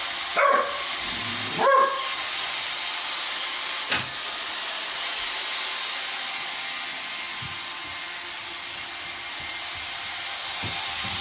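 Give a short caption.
A young boxer dog barking at a running robot vacuum.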